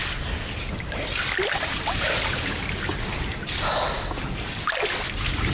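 Swimming-pool water sloshing and splashing close by as a swimmer moves at the pool edge, with a few small irregular splashes, the sharpest about five seconds in.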